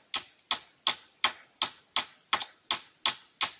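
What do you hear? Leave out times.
Hammer driving nails.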